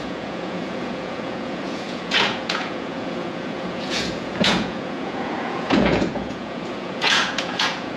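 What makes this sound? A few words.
ATV transmission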